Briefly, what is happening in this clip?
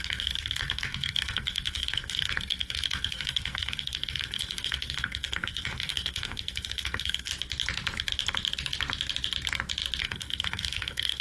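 Rapid, continuous typing on a custom 60% mechanical keyboard with lubed Novelkeys Nolives linear switches in an aluminium plate and GMK keycaps: a dense stream of sharp key strokes.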